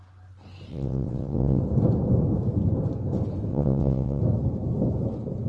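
Thunder: a low rumble that builds about half a second in and rumbles on for several seconds.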